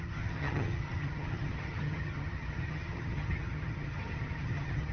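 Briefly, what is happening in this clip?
Sangi Railway electric commuter train running, heard from inside the driver's cab: a steady low rumble of wheels and running gear with a faint steady high whine, and a few clacks over rail joints.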